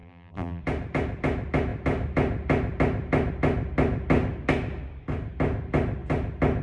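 A hammer drives a nail into a wooden door with quick, even blows, a little over three a second. The blows pause briefly about five seconds in.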